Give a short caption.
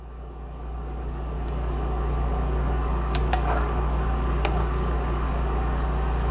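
Steady hum of an induction cooktop with its fan running while a pot of water boils on it. A few light clinks of utensils or pot against pot.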